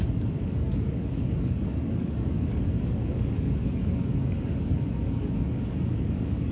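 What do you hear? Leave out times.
Jet airliner cabin noise in flight: the steady, low rumble of the engines and rushing air, heard from a window seat.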